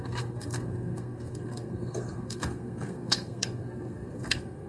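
Small crinkles and light clicks of a plastic ketchup packet being squeezed and a plastic fork stirring in a paper instant-noodle cup, with two sharper clicks a little past the middle. A steady low hum runs underneath.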